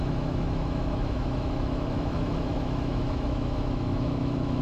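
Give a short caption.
Onboard sound of a 2023 Honda CB500F's parallel-twin engine under way, rising in pitch as it accelerates.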